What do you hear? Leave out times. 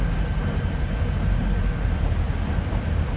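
Diesel locomotive and its passenger train running across a steel girder railway bridge, heard from a distance as a steady low rumble.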